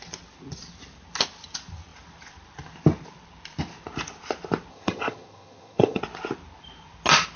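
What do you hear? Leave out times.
Tarot cards being shuffled and handled on a table: scattered soft clicks and flicks of card stock.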